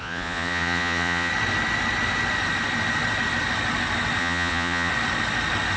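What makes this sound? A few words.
food processor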